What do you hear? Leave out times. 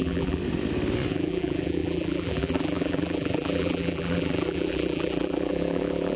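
Dirt bike engine running while it is ridden along a dirt trail, its pitch rising and falling with the throttle.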